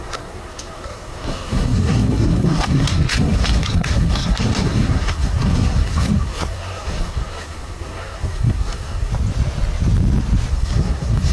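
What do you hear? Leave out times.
Irregular string of sharp gunshot-like cracks from toy guns firing, many in quick succession.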